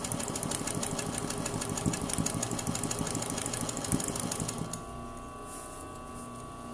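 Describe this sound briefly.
Sewing machine stitching free-motion embroidery, the needle running in rapid, even strokes.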